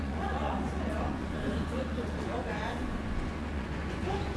Poschiavo Bahnhof - Arrivederci
Rhätische Bahn, Weltkulturerbe, Poschiavo, Puschlav, Südbünden, Die Verabschiedung ist ciao ciao